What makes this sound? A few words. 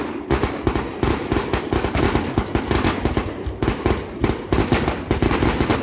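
fireworks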